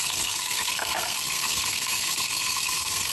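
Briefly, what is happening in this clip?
Liquid pouring and trickling as a steady watery hiss that grows louder, broken off abruptly a few times, with a few sharp knocks and low thuds of kitchen work.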